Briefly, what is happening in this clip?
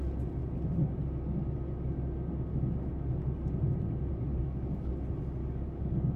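Running noise heard inside a JR Hokkaido Super Hokuto diesel limited express train: a steady rumble.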